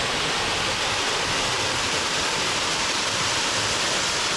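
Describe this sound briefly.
Steady rush of fast-flowing water, an even hiss that hardly changes.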